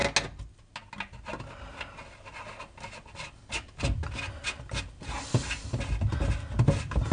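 A nut being screwed down by hand onto the fitting in the floor of a Candy CDP 4609 dishwasher's stainless-steel tub: rubbing and scraping with many scattered clicks and knocks, a quick cluster of sharp clicks at the start.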